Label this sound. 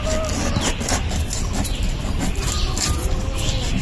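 fish cutting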